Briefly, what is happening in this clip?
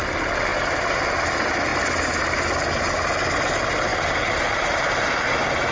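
Firefighting helicopter hovering low over water to refill through its snorkel hose: turbines and main rotor running loud and steady, with a fast low beat from the blades and rotor wash on the water.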